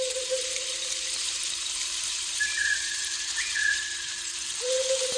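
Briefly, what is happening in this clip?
Soft ambient background soundtrack: a steady hiss under a low drone, with two long held notes and a few short, high whistle-like notes that slide slightly in pitch.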